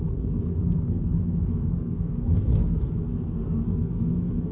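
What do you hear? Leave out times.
Road noise inside a moving car's cabin: a steady low rumble of engine and tyres, with a few brief louder thumps.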